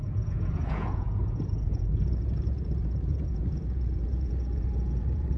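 Car driving along a road, heard from inside the cabin: a steady low engine and road rumble that grows stronger about two seconds in. An oncoming car passes about a second in with a brief whoosh.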